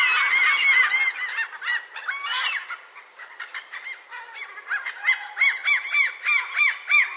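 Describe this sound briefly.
A flock of black-headed gulls calling, many harsh overlapping calls at once.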